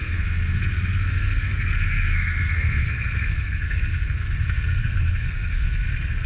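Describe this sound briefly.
Can-Am ATV engine running steadily at slow trail speed.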